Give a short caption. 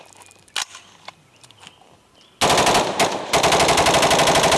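AR-15 rifle bump-fired with a SlideFire stock in fast bursts that sound like automatic fire.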